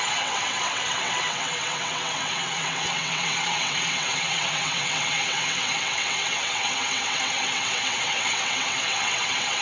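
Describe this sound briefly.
Large band sawmill running, its blade sawing red meranti boards with a steady, even noise. A low hum comes and goes a few times.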